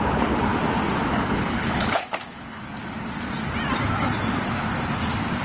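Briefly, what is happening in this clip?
Armoured sparring.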